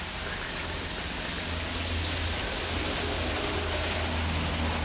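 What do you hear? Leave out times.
Rain falling on wet pavement.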